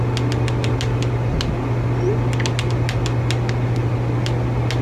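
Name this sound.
phone typing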